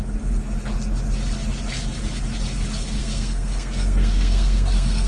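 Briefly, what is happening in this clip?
Water from a fire hose spraying onto a burning car, a steady rushing hiss, over a steady low rumble.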